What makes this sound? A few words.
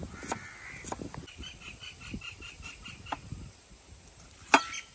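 bird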